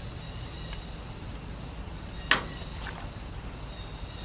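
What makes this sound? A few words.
insect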